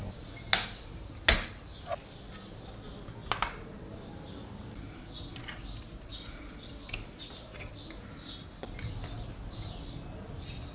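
Small screwdriver working screws out of a scale-model truck chassis, with a few sharp clicks and taps of tool on model parts, the loudest about a second and a second in.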